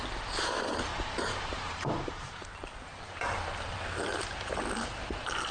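Noodles being slurped and chewed, a run of short, irregular wet slurps and mouth smacks.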